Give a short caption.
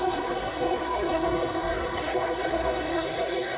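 Locomotive air horn sounding a chord in two long blasts.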